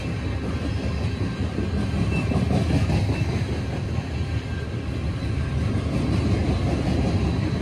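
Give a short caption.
CSX coal freight train rolling past.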